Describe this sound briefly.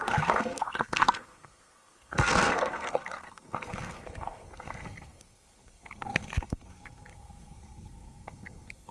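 Sea water sloshing and gurgling around the camera in irregular splashing bursts, heard both at the choppy surface and underwater.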